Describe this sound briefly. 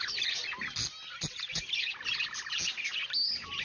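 Budgerigars chattering and warbling: a continuous stream of quick chirps, clicks and short gliding notes.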